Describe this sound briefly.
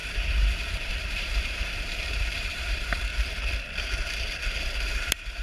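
Dog sled running over a packed snow trail: a steady low rumble and hiss of the sled moving over the snow, with wind on the microphone.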